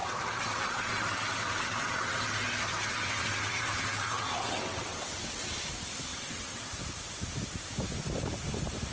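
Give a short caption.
CNC plasma cutter hissing loudly as it cuts.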